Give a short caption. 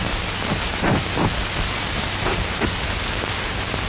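Steady hiss of an old film soundtrack with a few soft, irregular taps and scuffs from high-heeled shoes shifting on carpet.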